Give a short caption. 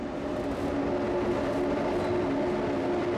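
An intermodal freight train passes close by.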